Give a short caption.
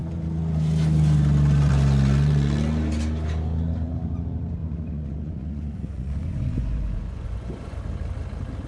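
Car engines running throughout.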